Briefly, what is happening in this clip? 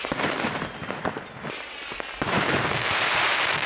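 Fireworks.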